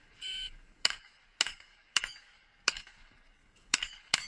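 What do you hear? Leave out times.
Pistol-caliber carbine firing quick strings of shots at steel plates, with the plates ringing as they are hit. Each string is a rapid cluster of sharp cracks, and short pauses fall between strings.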